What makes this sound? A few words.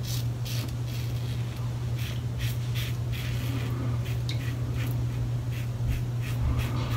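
razor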